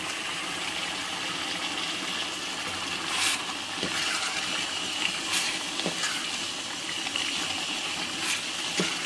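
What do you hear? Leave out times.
Mutton and cabbage curry sizzling in oil in a pot with a steady hiss.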